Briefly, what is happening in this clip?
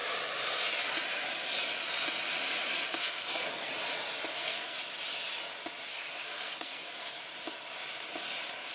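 Oxy-acetylene cutting torch hissing steadily as it burns through the rusted cotter pin in a steel excavator track's master pin, with scattered crackles.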